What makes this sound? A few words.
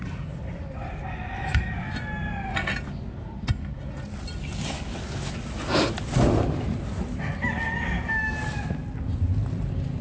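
rooster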